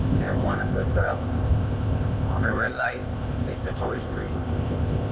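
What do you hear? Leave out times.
Semi-truck diesel engine running steadily as the tractor backs under a trailer to couple.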